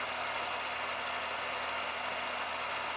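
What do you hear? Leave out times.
Steady, unchanging mechanical hum and hiss, a constant running-machine noise with a few fixed hum tones and no changes or separate events. It is not the steam locomotive, since the film itself is silent.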